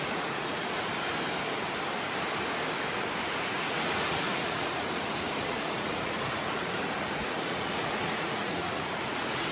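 Steady wash of sea surf on a beach, an even hiss with no distinct breaks or other events.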